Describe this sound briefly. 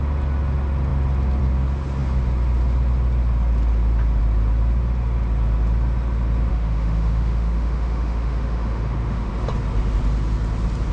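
Heavy diesel engine running steadily as a Deere 644K wheel loader brings up a full bucket of chicken litter and lifts it over the spreader.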